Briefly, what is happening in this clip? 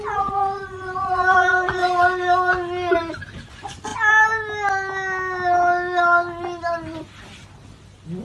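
A cat yowling.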